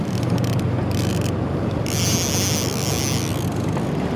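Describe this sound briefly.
Boat motor running steadily at low speed under wind on the microphone and the wash of a choppy sea.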